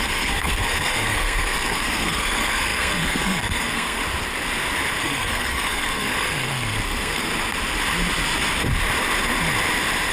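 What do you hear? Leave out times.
River rapids rushing and splashing around a kayak hull, with a few sharp knocks.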